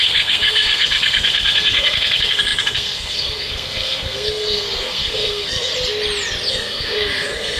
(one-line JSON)
{"title": "LM Coronel Segui, Provincia de Buenos Aires, Argentina - Very early in the morning, only sounds, no traffic much less humans", "date": "2021-10-12 17:04:00", "description": "October 12th beautiful morning, dawn and birds. Mud birds. Lambs. No traffic. Only Sounds", "latitude": "-34.88", "longitude": "-60.43", "altitude": "63", "timezone": "America/Argentina/Buenos_Aires"}